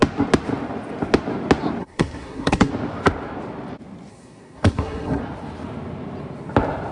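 Aerial fireworks shells bursting in a rapid series of sharp bangs, several a second at first. There is a lull about four seconds in, then a quick cluster of bangs near the end.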